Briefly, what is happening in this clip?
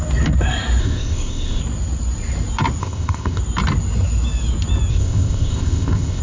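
Scattered clicks and knocks of hand tools and steering-wheel parts being handled during the install, with birds chirping faintly in the background.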